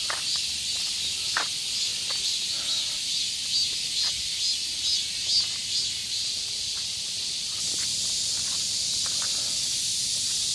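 A steady high-pitched insect chorus from the surrounding trees, with a faint pulsing texture. Footsteps on a paved path come through as scattered light taps.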